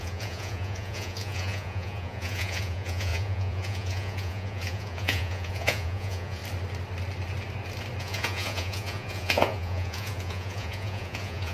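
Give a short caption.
Scattered light clicks, taps and rustles from a plastic packet of spring-roll (lumpia) pastry wrappers being handled, heard over a steady low hum.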